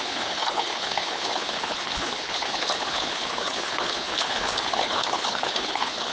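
Heavy rain falling steadily on asphalt and grass: a dense, even hiss with many small sharp drop splashes scattered through it.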